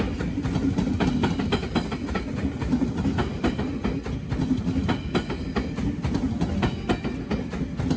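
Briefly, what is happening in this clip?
Passenger train passing at close range: a loud, steady rumble and rattle of wheels on rails with rapid clicking.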